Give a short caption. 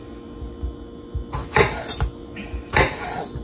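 Chef's knife cutting tomatoes on a bamboo cutting board.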